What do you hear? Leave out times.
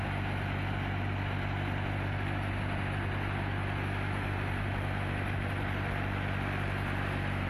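Force Ox 25 tractor's 27 hp diesel engine running steadily, driving a belt-driven mini harvester, with the even rush of the harvester's machinery over the engine's hum.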